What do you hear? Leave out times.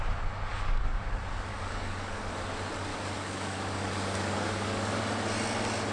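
White 185 tractor's diesel engine running under load while pulling a chisel plow through corn stalks.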